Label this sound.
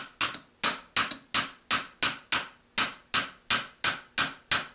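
hammer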